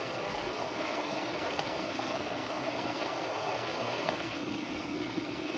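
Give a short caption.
Three thin water streams falling steadily into trash barrels, a continuous even splashing hiss.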